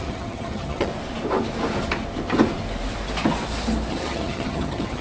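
Light handling noise on an inkjet printer's plastic casing: a few soft taps and clicks and some rustling as hands grip it, with a low rumble in the second half.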